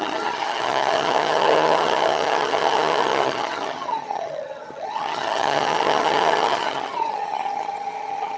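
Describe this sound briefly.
Small electric motor of a model boat spinning a 3D-printed three-blade propeller in water.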